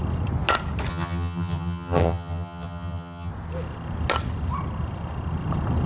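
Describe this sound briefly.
Sharp cracks of a softball bat striking the ball.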